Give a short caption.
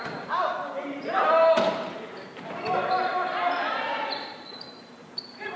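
Volleyball rally in a large gym: a leather volleyball struck with sharp smacks.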